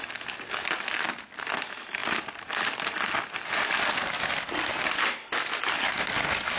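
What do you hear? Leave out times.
Thin plastic mailing bag crinkling and rustling as a hand works inside it and pulls out the contents: a dense run of irregular crackles.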